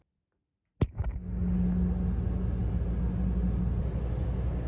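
Inside a moving city bus: a loud, steady engine and road rumble with a low hum, starting abruptly about a second in after a moment of silence.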